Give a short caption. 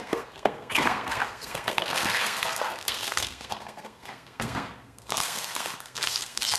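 Cardboard box, foam insert and plastic wrapping being handled in an unboxing.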